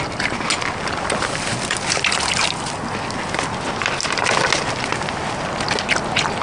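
A dog lapping water, a run of irregular wet clicks and sloshes.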